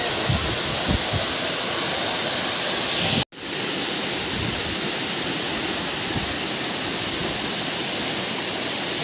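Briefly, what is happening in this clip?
Waterfall: falling water rushing in a steady, even roar.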